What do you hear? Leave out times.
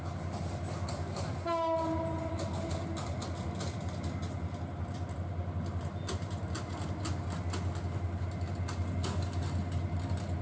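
Bangladesh Railway Class 2900 diesel-electric locomotive approaching slowly, its diesel engine humming steadily and growing louder as it nears.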